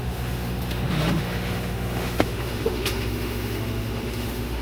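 Steady low machine hum, with a couple of light clicks.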